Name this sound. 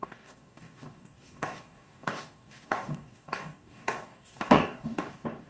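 footsteps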